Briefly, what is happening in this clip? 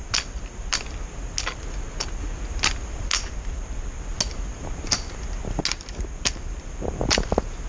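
Footsteps crunching through thin snow on the forest floor.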